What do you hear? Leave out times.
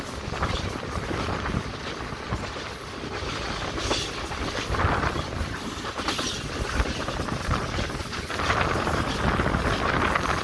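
Passenger train running along the track.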